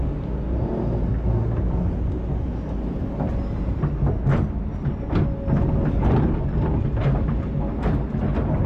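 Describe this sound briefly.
Kobelco crawler excavator's diesel engine running steadily under load.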